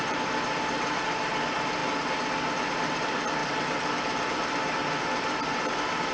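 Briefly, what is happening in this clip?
Pratt & Whitney Model B 12x30 engine lathe running steadily under power feed, its spindle turning a large steel workpiece as the tool takes a cut.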